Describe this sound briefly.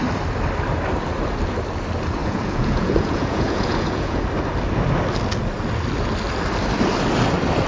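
Sea washing against a rocky shore, a steady rushing noise, with wind buffeting the microphone.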